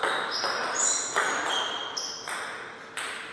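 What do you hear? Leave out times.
Table tennis rallies: the ball clicking sharply off the bats and the table in quick runs of hits. There are four bursts of play, with short pauses between points.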